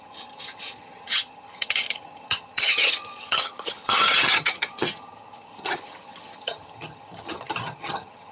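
Irregular scraping and sharp clicks of a flat screwdriver working at the edge of a thin light-metal shielding cover, suspected magnesium, with metal tools knocking on the workbench. Right at the end a MAPP gas torch is opened and gas starts to hiss steadily.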